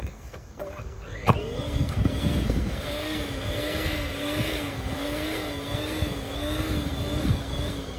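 Small electric balloon pump inflating a large latex balloon. It spins up about one and a half seconds in, hums with its pitch wavering up and down about once a second, and winds down near the end.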